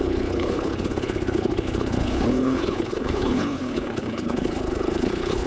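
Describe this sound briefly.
Dirt bike engine running under load at low speed, its pitch rising and falling as the throttle is worked over rough ground.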